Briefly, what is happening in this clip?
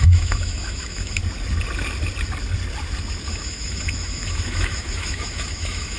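Water splashing and sloshing around a GoPro in its waterproof housing as a swimmer breaks the surface and moves in at the rocky shore, heard muffled through the housing.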